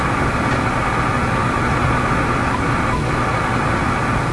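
Steady hiss of radio static from an RCA A25 vacuum-tube shortwave receiver during band alignment, with a faint steady tone running through the hiss.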